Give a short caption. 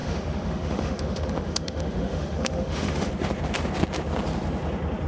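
Can-Am Outlander Max ATV engine idling steadily while the machine sits at the foot of the ramps.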